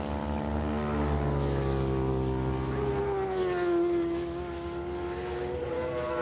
Silverstone Circuit, Towcester, United Kingdom - World SuperBikes 2003 ... Qualifying ...
World Superbikes 2003 ... Qualifying ... part two ... one point stereo mic to minidisk ...
14 June